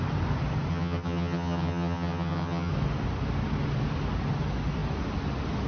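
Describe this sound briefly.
Dense road traffic in a jam: a steady hum of many car and motorcycle engines under a wash of road noise.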